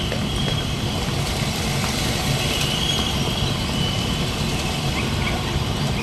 United States Minor Outlying Islands - Laysan albatross soundscape ...
Sand Island ... Midway Atoll ... soundscape with laysan albatross ... canaries ... white terns ... black noddy ... Sony ECM 959 one point stereo mic to Sony minidisk ... background noise ...
25 December 1997, 10:50